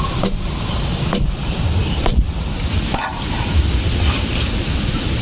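Pulp-covered seeds of ripe palmyra palm fruit being beaten against one another: five dull knocks about a second apart, stopping a little before three and a half seconds in.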